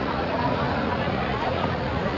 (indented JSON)
{
  "title": "Sevilla, Provinz Sevilla, Spanien - Sevilla - Calle Campana - youth street life",
  "date": "2016-10-08 22:00:00",
  "description": "In the evening in the city cenre. The sound of young people crowds in the streets walking and talking.\ninternational city sounds - topographic field recordings and social ambiences",
  "latitude": "37.39",
  "longitude": "-5.99",
  "altitude": "18",
  "timezone": "Europe/Madrid"
}